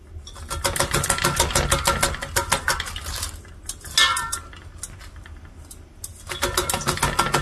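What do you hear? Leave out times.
A kakariki parakeet bathing in a stainless steel water bowl, splashing and flapping its wings in three bouts of rapid splashing with pauses between.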